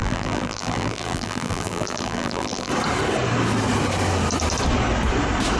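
Steady background hiss and low hum, with a few faint, quick clicks from computer mouse and keyboard use now and then, including a short run of three or four clicks near the end.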